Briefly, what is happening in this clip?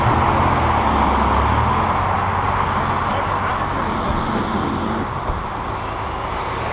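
Electric 1/10-scale RC touring cars racing on asphalt: short high whines from their brushless motors rise and fall again and again as the cars speed up and slow down, over a steady hiss.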